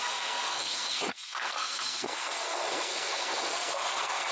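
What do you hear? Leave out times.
Handheld hair dryer blowing steadily with a thin high whine, drying a bathed Ragdoll cat's damp fur.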